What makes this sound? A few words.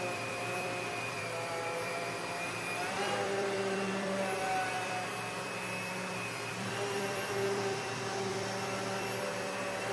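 router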